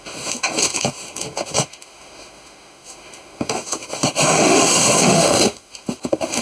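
A cardboard shipping box being opened: a blade slitting the packing tape along the seam with a few sharp clicks, then a louder scraping rip of about two seconds, starting about three and a half seconds in, as the tape is pulled away. It stops abruptly and is followed by cardboard rustling.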